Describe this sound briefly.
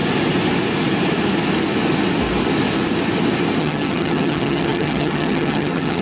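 Helicopter cabin noise in flight: the steady, loud drone of the engine and rotor heard from inside the cabin, with faint steady whining tones above it.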